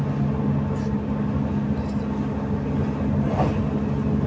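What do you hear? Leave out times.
Cabin noise inside a Volgabus-5270.GH city bus on the move: a steady engine and drivetrain hum with road noise.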